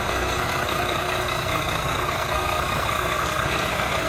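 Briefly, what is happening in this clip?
The twin inboard engines of a Formula 37 PC cruiser idling steadily.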